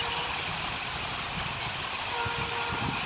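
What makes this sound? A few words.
ambience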